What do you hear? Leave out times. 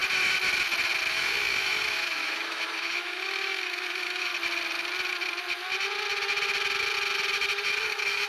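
Racing quadcopter's electric motors and propellers whining, heard close from the onboard camera.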